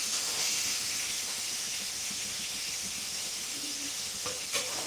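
Pointed gourd (potol) pieces sizzling steadily in hot soybean oil in a wok as they brown, with a couple of faint clicks near the end.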